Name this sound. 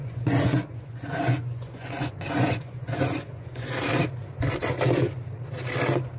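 frost scraping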